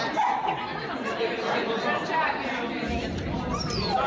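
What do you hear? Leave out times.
A dog barking a few times during an agility run.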